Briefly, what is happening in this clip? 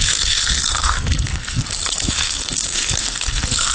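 Close-miked ASMR trigger sounds: dense, crisp crackling and crunching right at the microphone.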